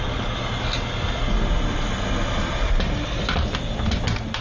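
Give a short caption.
Instant Pot electric pressure cooker lid being twisted open and lifted off.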